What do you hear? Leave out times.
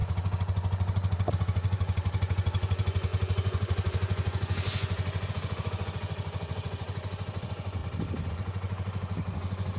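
Romet ZXT 125 FI motorcycle's fuel-injected single-cylinder engine idling steadily.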